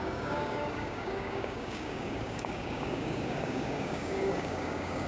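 City bus driving past close by, a steady engine and tyre rumble over general street traffic, with one sharp click about two and a half seconds in.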